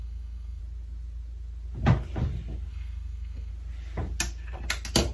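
Several short clicks and knocks of makeup items being put down and picked up on a counter, the loudest about one and a half seconds in, over a steady low hum.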